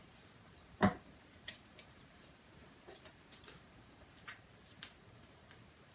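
Paper and adhesive tape being handled and pressed down on a paper page: scattered light crinkles and clicks, with one louder knock about a second in.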